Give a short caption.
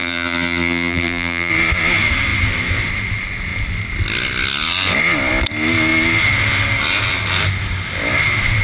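Dirt bike engine heard up close from on board, revving up and dropping back again and again as it is ridden hard, over a steady rush of wind noise.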